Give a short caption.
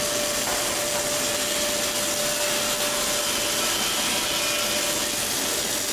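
MAG (gas metal arc) welding arc crackling and hissing steadily on a steel tube-to-flange joint.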